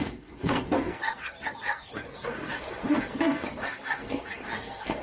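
Chickens clucking: a string of short calls, with a sharp knock about half a second in and another near the end.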